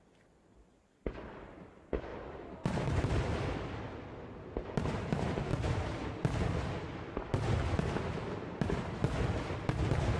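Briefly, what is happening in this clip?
Aerial firework shells bursting. A few single bangs come first.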